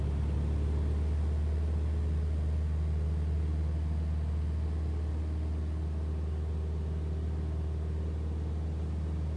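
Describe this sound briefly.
Cessna 172's piston engine and propeller heard from inside the cabin, running at takeoff power during the takeoff roll.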